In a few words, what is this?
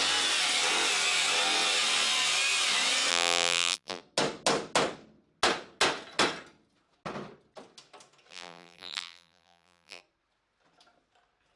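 angle grinder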